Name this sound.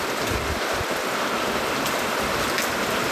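rain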